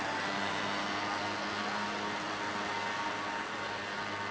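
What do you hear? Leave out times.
A motor vehicle's engine running steadily, with a hum of several even tones.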